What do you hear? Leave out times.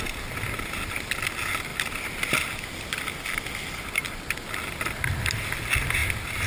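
Skis and boots shuffling and swishing in deep powder snow, with a few sharp clicks and knocks of gear being handled.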